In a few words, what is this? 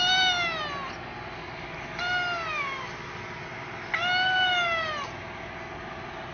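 cat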